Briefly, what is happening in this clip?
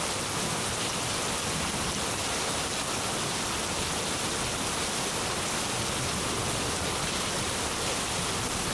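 Steady rain falling on surfaces, an even hiss throughout.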